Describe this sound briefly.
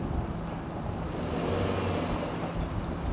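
Suzuki Jimny running slowly over a stony dirt track: a steady low engine hum with scattered small clicks and knocks, and wind buffeting the microphone.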